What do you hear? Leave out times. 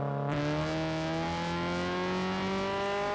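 Eighth-generation Honda Civic sedan's four-cylinder engine running on a chassis dyno. It holds steady.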